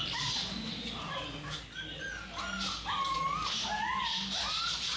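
A litter of young Staffordshire bull terrier puppies whimpering and squeaking, many short high calls overlapping, each rising and falling in pitch.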